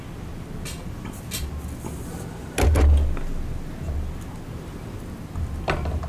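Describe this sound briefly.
Light clicks and taps of small repair tools and fingers handling a watch's flex cables.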